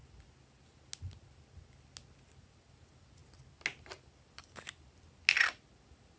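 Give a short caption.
Small plastic cosmetic pots and a plastic spatula being handled: scattered light clicks and taps.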